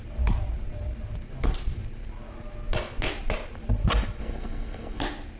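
Pieces of a rubbery toy burger fidget, its patty, lettuce and bun, being handled and stacked, giving about seven sharp taps and clicks, with a quick run of four near the middle.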